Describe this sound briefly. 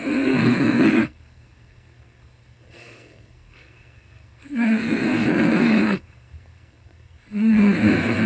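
A sleeping dog snoring.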